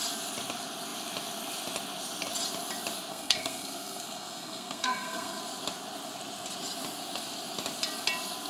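Chunks of beef sizzling steadily as they fry in oil in a pot, turned over with a wooden spoon. Three sharp clinks come along the way, the middle one ringing briefly.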